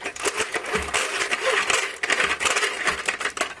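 Plastic gear train of a vintage Masters of the Universe Attak Trak toy clicking and rattling as a wheel locked into the gear is turned by hand, turning over the small electric motor inside to clean its tarnished brushes. The clicking comes in dense, uneven spells.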